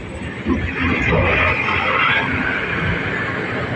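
Large truck with a long box trailer driving past close by, its engine rumble and tyre and road noise swelling about a second in, then slowly fading as it moves away.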